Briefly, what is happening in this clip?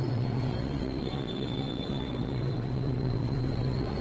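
Beijing Subway Line 5 train rolling slowly along the platform behind the screen doors.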